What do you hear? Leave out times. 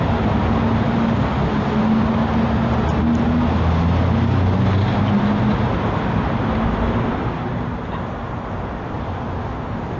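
Steady noise of a nearby motor vehicle engine and road traffic.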